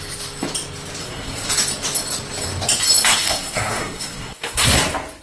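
An apartment front door being unlocked and opened, with a string of sharp clicks and knocks, then the door shutting with a low thud about four and a half seconds in.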